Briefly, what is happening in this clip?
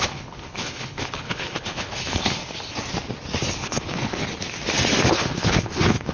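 Crackling rustle of a damp cotton pad and gloved fingers handled right at the microphone.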